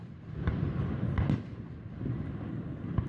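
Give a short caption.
Aerial firework shells bursting: about eight sharp bangs at irregular intervals.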